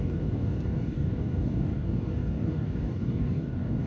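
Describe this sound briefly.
Jet airliner cabin noise heard from a seat over the wing while the plane rolls along the ground.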